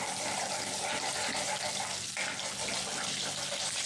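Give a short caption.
Butter melting and sizzling in hot oil in a metal pot, a steady hiss that grows slowly louder, with a few light taps of a steel ladle against the pot as it is stirred.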